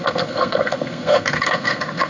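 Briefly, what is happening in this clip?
Irregular light metal clicks and clinks of a steel backing block being set onto a mini lathe tailstock base and its socket-head cap screws turned with a hex key.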